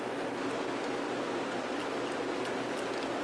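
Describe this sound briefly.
Shih Tzu chewing a dry dog biscuit.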